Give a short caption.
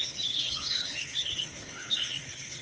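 Small birds chirping faintly outdoors.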